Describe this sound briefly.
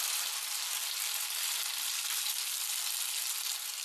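Food frying in hot oil in a pan, with a steady sizzle.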